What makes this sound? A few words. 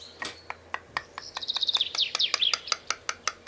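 stirring utensil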